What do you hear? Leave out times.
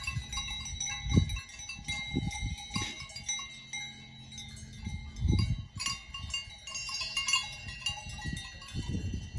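Bells worn by grazing Alpine livestock clanking and ringing irregularly as the animals move, with several overlapping bell tones. Low rumbling thumps come and go underneath.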